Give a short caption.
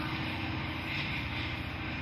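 Three diesel freight locomotives working under load, hauling a long loaded train: a loud, steady, heavy engine drone.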